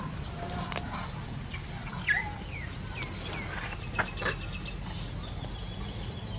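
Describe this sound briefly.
Short high-pitched animal calls and falling chirps, scattered and brief.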